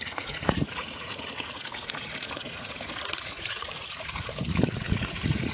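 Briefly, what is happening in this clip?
Water running out of an open riser pipe and splashing into a muddy puddle. The water is left running on purpose while a faucet is threaded onto the riser, so the flow keeps dirt out of the threads.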